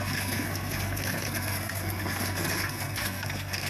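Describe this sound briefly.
Tractor diesel engine running steadily under load as it pulls a disc plough through the soil.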